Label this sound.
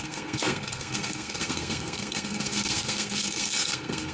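seasoning sachet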